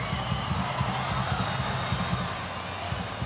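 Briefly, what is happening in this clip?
Football stadium crowd noise from a packed stand: a steady hum of many voices, with no single shout standing out.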